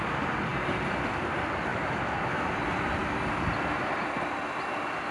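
Steady low rumble and hiss of outdoor city noise with wind on the microphone, and a single short knock about halfway through.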